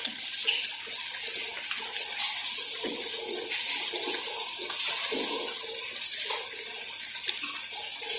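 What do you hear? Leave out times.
Thick tomato-sauce stew simmering in a stainless steel pot, bubbling with small irregular pops over a steady hiss.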